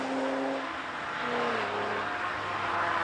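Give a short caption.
Track-day cars driven hard past a Nordschleife corner, one after another, their engine notes sliding up and down in pitch as they brake, change gear and accelerate away. The sound jumps abruptly from one car to the next a few times.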